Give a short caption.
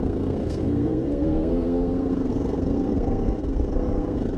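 Motocross dirt bike engine heard from the bike itself, revving up and down as it rides, the pitch rising and falling between shifts and throttle changes.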